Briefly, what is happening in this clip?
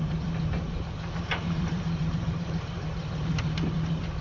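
Vehicle engine running steadily at low speed while the bed loaded with scrap bicycles and mower parts is driven along, with scattered knocks and rattles from the load.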